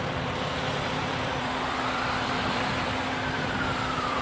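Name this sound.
siren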